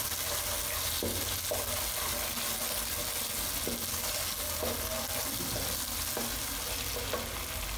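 Ground onion and ginger-garlic paste sizzling in hot oil in a nonstick kadhai as it is browned, with a wooden spatula stirring and knocking against the pan now and then. The sizzle gets quieter near the end.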